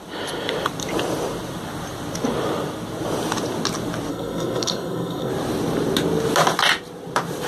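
Light handling of combination pliers on a thin wire: scattered faint clicks and rustles, with a few sharper clicks about six and a half seconds in.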